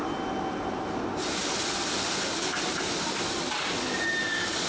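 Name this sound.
electric train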